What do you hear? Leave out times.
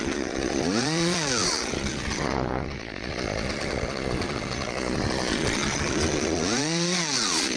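Chainsaw revving in three short throttle bursts.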